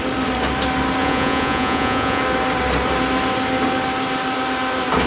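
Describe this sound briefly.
AIMIX ABJZ40C concrete mixer pump's diesel engine running steadily at a constant speed, with occasional knocks and clanks from the machine.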